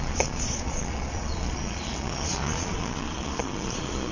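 Knife slicing grilled meat on a wooden cutting board: faint scraping of the blade and a couple of light taps on the board, the sharpest about half a second in.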